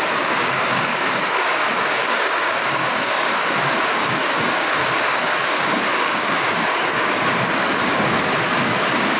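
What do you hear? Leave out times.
Heavy rain pouring down in a windstorm: a loud, steady hiss of rain that does not let up.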